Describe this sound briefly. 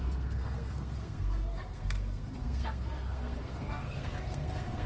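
Voices and general chatter of an outdoor crowd, over an uneven low rumble.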